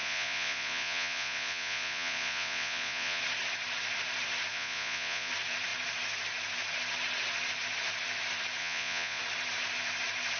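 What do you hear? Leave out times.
632-cubic-inch big-block V8 idling steadily on an engine dyno, an even, unchanging running sound.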